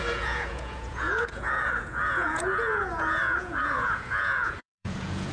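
A bird giving a fast run of about seven loud, harsh calls, starting about a second in; the sound breaks off briefly at a cut near the end.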